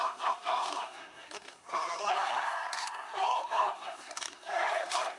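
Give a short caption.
A rugby team performing a haka.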